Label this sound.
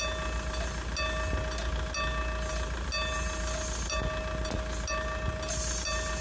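warning bell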